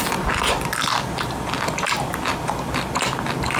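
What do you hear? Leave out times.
Close-miked bites into a nut-covered, chocolate-coated ice cream bar: the hard chocolate shell and nut pieces crack and crunch in many sharp crackles, with chewing in between.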